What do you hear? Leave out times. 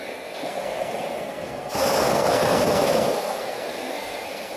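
Ocean surf.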